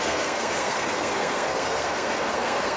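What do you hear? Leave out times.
Railroad cars rolling steadily past close by, a loud continuous rumble and clatter of steel wheels on the rails.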